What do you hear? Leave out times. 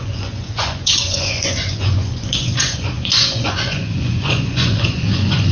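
Close-up chewing of soft steamed vegetable momos: wet mouth clicks and smacks at irregular intervals.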